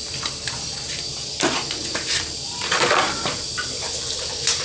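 Boiled balut eggshells being cracked and peeled by hand: scattered sharp taps and crackles, two louder cracks about one and a half seconds in and near the end, over a faint steady hiss.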